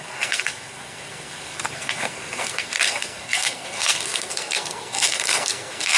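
Irregular crackling and rustling as a jackfruit is shifted and turned on a banana leaf, the leaf and the fruit's rough rind crinkling and scraping under her hands. The crackles come in short clusters, growing busier from about one and a half seconds in.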